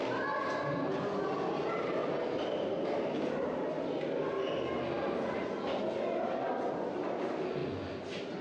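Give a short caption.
Indistinct voices of people talking in a large echoing room.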